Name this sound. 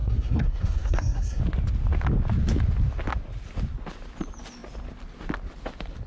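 footsteps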